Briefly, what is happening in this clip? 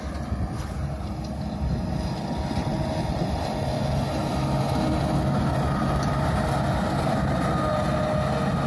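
Facma Semek 1000 self-propelled hazelnut harvester running, its engine and machinery loud and steady.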